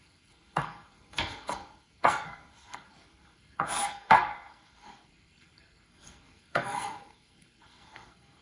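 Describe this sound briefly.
Kitchen knife chopping diced carrots on a cutting board: about ten separate knocks of the blade on the board at an uneven pace, with short pauses between them.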